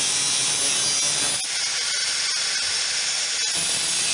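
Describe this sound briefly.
Electric angle grinder running steadily, its abrasive disc grinding against steel with a loud, high-pitched hiss and motor whine.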